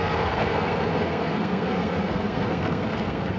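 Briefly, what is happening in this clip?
Antares 230 rocket's first stage, two RD-181 engines, firing at ignition and liftoff: a loud, steady rumbling roar of exhaust noise.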